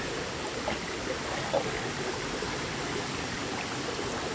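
Steady rush of water flowing over boulders in a rocky mountain stream.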